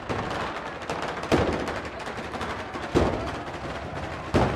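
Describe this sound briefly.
Batteria of ground firecrackers going off.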